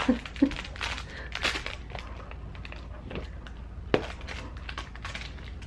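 Crinkle-filled plush dog toy rustling and crinkling as it is handled while its tag is worked off, with a sharp click about four seconds in.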